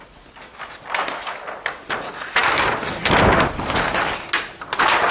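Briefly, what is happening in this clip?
Large paper sheets of a flip chart pad being lifted and flipped over the top, rustling and crackling in irregular bursts.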